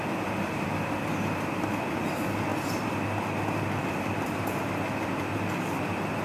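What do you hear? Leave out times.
Steady rumbling hiss of room noise, with a few faint scratches and taps of chalk writing on a blackboard.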